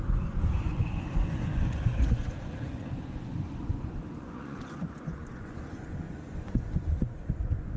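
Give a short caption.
Wind buffeting the microphone, a gusty low rumble.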